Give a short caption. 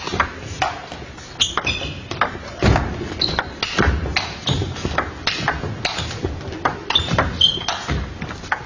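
Table tennis ball clicking off bats and table during rallies, a sharp irregular series of pings, with a few short high squeaks.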